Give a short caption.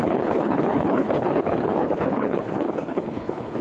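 Wind rushing over the microphone of a riding motorcycle, with its engine running steadily underneath.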